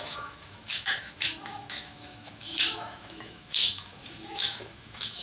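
Irregular sharp clicks and taps of a metal fork against a plate while noodles are gathered up, about nine in all, the loudest a little before three and a half seconds in.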